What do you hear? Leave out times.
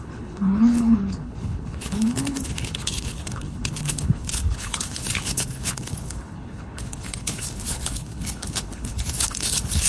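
Gold foil wrapper of a Ferrero Rocher chocolate being crinkled and peeled off, together with its fluted paper cup.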